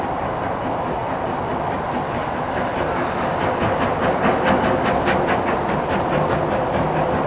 Sound effects > Other mechanisms, engines, machines
A historic steam train chugs by slowly pulling some holiday tourists. A couple of short toots of the whistle as it heads off into the distance.
train, railroad, steam-train, locomotive, steam, historic